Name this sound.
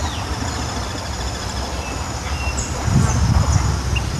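bird ambience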